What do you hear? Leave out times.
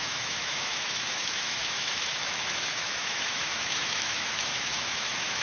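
Heavy rain falling steadily at night, drumming on sheet-metal roofs and pouring off the roof edge in streams. It makes an even, unbroken rush of rain noise.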